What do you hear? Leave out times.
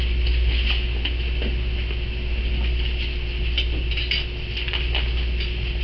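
Steady low electrical hum and hiss of the room's recording, with faint scattered rustles and small ticks of Bible pages being turned.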